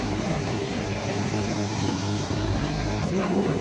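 Steady low rumble of road traffic. A steady low hum sets in near the end.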